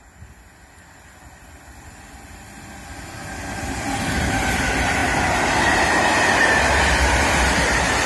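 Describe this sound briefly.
Mixed freight train hauled by two BB 27000 electric locomotives in multiple passing through at speed.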